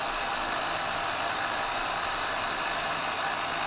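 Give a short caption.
A Kearney & Trecker milling machine taking a face-milling pass with a 3-inch Tungaloy face mill across a cast iron straight edge: a steady cutting sound with several high, steady tones over the machine's running.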